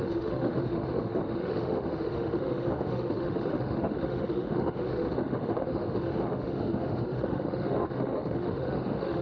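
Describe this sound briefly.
Steady wind rushing over the microphone of a bike-mounted action camera moving at racing speed, with a constant low rumble.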